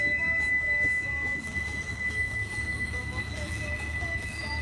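Wheels of a double-stack container freight train squealing against the rails on a tight curve: one high, steady squeal over the low rumble of the cars rolling past.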